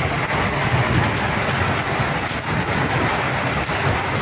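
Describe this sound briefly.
Thunderstorm downpour: heavy rain pouring steadily onto terracotta roof tiles and a ridged sheet roof.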